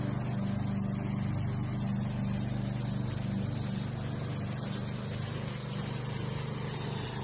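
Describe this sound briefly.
Stiga ride-on lawn tractor's engine running steadily as it drives, a constant engine hum.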